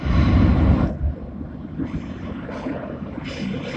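A Moskva (81-765) metro train approaching through the tunnel: a low, steady rumble with air rushing ahead of it along the platform. There is a loud rush of noise in the first second, then quieter rumble with short hissing surges.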